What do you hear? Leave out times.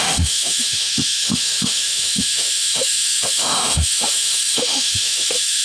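Wild boar sow rooting in soil and leaf litter.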